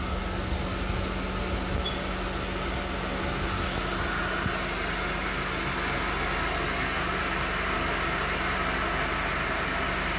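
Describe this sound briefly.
Carpet extraction machine's vacuum running steadily while the cleaning wand is drawn over the carpet, sucking up water in a continuous rushing hiss over a low hum.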